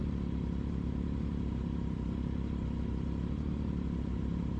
Sound effects > Other mechanisms, engines, machines
Description (Motorcycle) "Motorcycle Idling: distinctive clicking of desmodromic valves, moving pistons, rhythmic thumping exhaust. High-detail engine textures recorded from close proximity. Captured with a GoPro Hero 4 on the track at Alastaro.The motorcycle recorded was a Ducati Supersport 2019."